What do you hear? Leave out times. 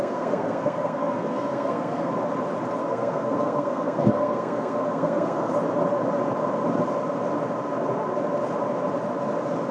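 Steady road and tyre noise inside a 2024 Toyota RAV4's cabin cruising at highway speed.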